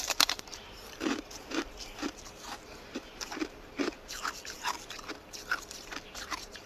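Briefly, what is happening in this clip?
A chunk of clear ice being bitten and chewed: a run of irregular crunches and cracks.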